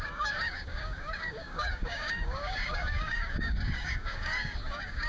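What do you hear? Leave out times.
A large flock of geese honking, many calls overlapping continuously as the birds circle low over the decoys. A low rumble runs underneath.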